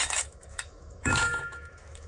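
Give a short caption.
Broken steel gear-tooth chips and a broken bolt clinking and rattling in a stainless steel bowl as it is handled.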